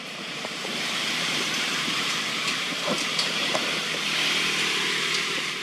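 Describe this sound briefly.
Steady outdoor background hiss that swells and fades slowly.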